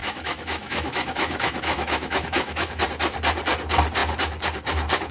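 Cabbage being grated on a stainless steel grater: a quick, even run of rasping strokes, about five a second.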